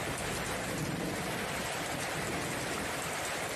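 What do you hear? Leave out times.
Steady rain falling.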